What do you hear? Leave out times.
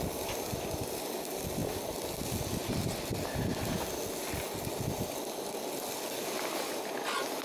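Food frying in a small cast-iron skillet on a gas canister stove: a steady sizzling hiss.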